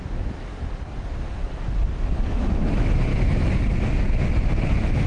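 N700-series Shinkansen passing through the station at high speed without stopping: a rush of train noise that builds about one and a half seconds in and stays loud, with a high hiss over the top for a few seconds as the cars go by.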